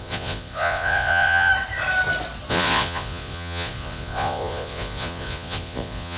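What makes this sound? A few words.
rooster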